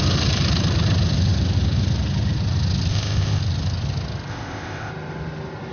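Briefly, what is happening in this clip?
Boeing B-17 Flying Fortress's four Wright R-1820 Cyclone radial engines running with propellers turning as the bomber taxis past.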